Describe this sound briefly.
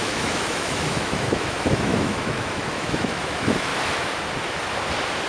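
Rough ocean surf rolling and breaking as a dense, steady rush of noise.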